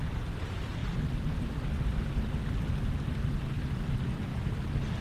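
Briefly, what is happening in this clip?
Steady rushing of water from a river cascade: an even, unbroken noise with a strong low rumble.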